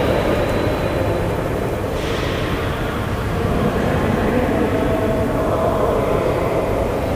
Nossa Senhora do Pópulo, Portugal - Crazy Echoes
Recorded with a ZoomH4N. No distinguishable voices, only echoes.
3 March 2014, 17:18